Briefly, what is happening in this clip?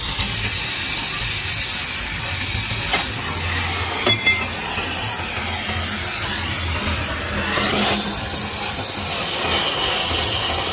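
Oxy-fuel cutting torch hissing steadily as it cuts through a steel truck chassis rail, with a few sharp clicks along the way.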